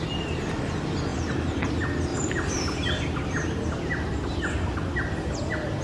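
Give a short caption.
Wild birds chirping and calling in the treetops.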